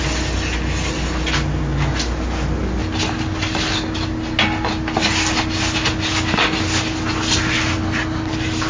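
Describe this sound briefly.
Scattered light clicks, knocks and rubbing of bicycle parts and tools being handled during a road-bike build.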